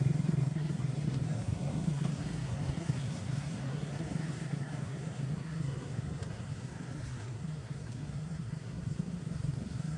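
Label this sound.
engine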